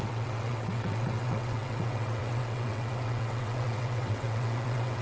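Wooden spoon stirring a pan of simmering beef curry, with a few light knocks of the spoon against the pan in the first two seconds, over a steady low hum.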